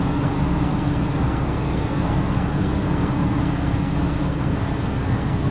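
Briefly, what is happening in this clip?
A steady mechanical hum with one constant tone under it, like motor-vehicle or machinery noise.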